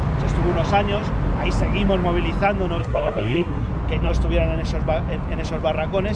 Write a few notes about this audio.
Pacífico Puente Abierto - Transecto - CEIP Calvo Sotelo